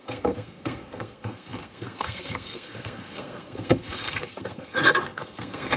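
Hands handling a small plastic enclosure and its cables: irregular light clicks, taps and scraping, with a brief louder rub about four and a half seconds in.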